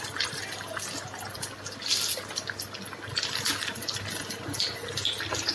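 Gram-flour-battered potato slices deep-frying in hot oil in a kadai: steady sizzling with irregular crackles and pops, sharper and more frequent from about three seconds in.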